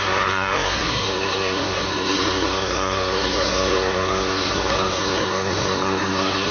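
Andis two-speed electric pet clipper with a No. 10 blade switching on and running with a steady, even buzz while it shaves a Persian cat's long fur.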